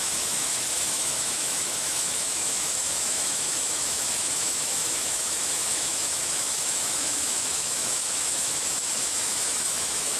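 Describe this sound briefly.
Heavy rain pouring steadily, splashing on floor tiles and dripping off a planter and foliage.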